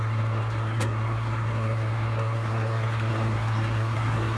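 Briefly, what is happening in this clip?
1933 Rolls-Royce Phantom II's straight-six engine idling steadily.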